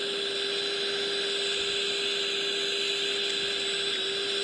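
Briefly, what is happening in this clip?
Small electric suction fan of a scale RC suction-excavator attachment running steadily, a high whine with a rushing air sound.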